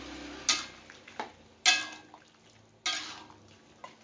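Metal spoon stirring vegetables through a thick sauce in a metal wok, knocking and scraping against the pan about five times, one knock ringing briefly.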